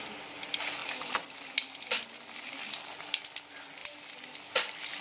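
Breaded egg kebab deep-frying in a little hot oil in a steel kadai: a steady sizzle with frequent sharp crackles and clicks.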